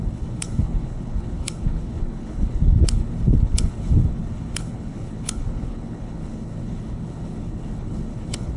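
Low rumble of wind and handling on the microphone, strongest around three to four seconds in. About seven short, sharp high clicks are scattered through it.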